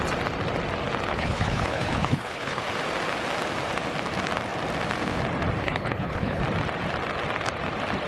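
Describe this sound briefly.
Steady rushing roar of floodwater pouring through the Mactaquac Dam's open spillway gates, mixed with heavy rain.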